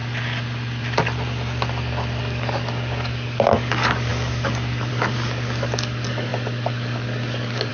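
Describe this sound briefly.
Scattered light clicks, taps and scratches of flat-nose pliers and fingers working at the wiring of a foam-board model.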